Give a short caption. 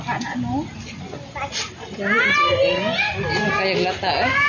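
Untranscribed chatter of children and adults.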